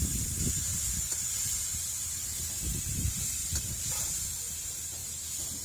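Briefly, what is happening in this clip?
Chicken and basil stir-frying in a wok: a steady high sizzle, with a metal ladle stirring and a few sharp clinks of the ladle against the wok.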